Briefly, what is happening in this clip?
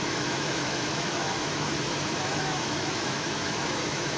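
Mechanical bull ride's machinery running steadily: an even whir with a faint low hum.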